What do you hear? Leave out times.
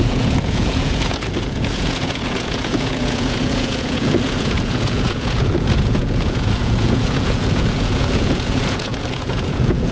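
Rain pattering on the windshield and roof of a moving vehicle, heard from inside the cabin, over a steady low hum of engine and tyres on a wet dirt road.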